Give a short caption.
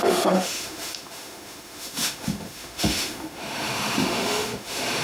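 A cat moving about on a cushioned wooden chair close to the microphone.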